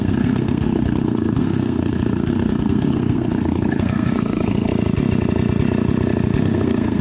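Stihl MS 381 chainsaw's 72 cc two-stroke engine running steadily at idle, the chain not cutting.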